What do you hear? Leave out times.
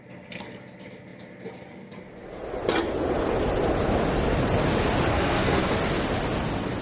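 A ladle knocking and scraping against a large metal pot, a few separate clinks.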